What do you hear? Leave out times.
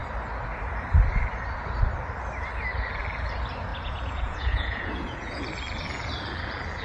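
Frogs calling repeatedly in a chorus of short croaks and pulsed trills, with bird chirps among them.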